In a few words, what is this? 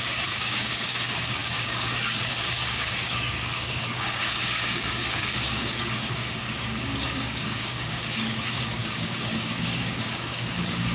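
frying fish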